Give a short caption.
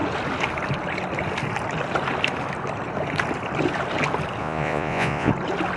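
Paddle strokes splashing and dripping beside an inflatable kayak, with wind on the microphone.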